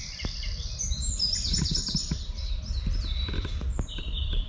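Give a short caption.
Several songbirds singing in woodland: quick, high, repeated trills and chirps that overlap one another, over a low steady background rumble.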